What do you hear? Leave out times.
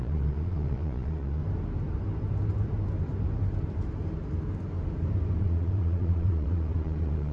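Steady low rumble of engine and road noise inside a vehicle's cabin while driving along a highway, with a few short high ticks scattered through it.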